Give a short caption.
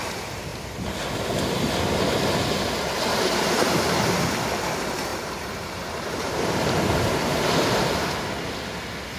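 Small waves breaking and washing up a pebbly beach.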